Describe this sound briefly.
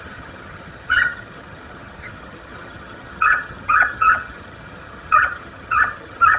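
Segugio italiano hounds giving tongue while trailing scent: many short, high-pitched yelping barks in quick runs, with brief pauses between the runs.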